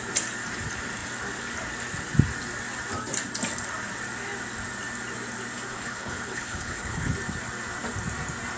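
Refrigerator door water dispenser running, a steady stream of water filling a plastic measuring cup, stopping at the very end.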